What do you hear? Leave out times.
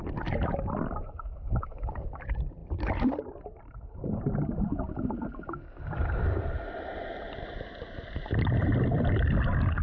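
Sea water splashing and sloshing around a handheld camera at the surface.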